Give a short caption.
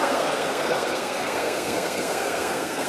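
Surf breaking on a sandy shore.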